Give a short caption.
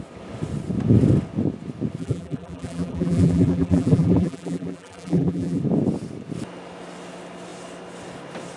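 A paintbrush rubbing over the steel body of a wood-burning heater as high-temperature paint goes on.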